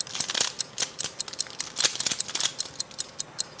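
Pyraminx puzzle being speed-solved by hand: quick, irregular plastic clicks and rattles as its faces are twisted, several turns a second.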